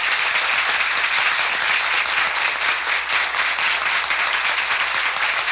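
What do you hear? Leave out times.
Large seated audience applauding, a dense steady clatter of many hands that breaks out the moment a speaker finishes, in approval of his speech.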